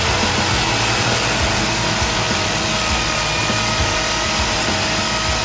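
Electric drill boring into a concrete wall, running steadily under load with a faint whine, as holes are drilled for the air-conditioner outdoor unit's mounting bracket. It stops suddenly just before the end.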